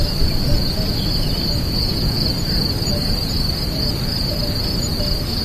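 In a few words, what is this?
insects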